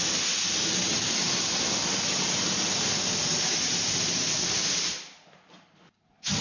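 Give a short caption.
Compressed-air paint spray gun with a cup on top, spraying paint.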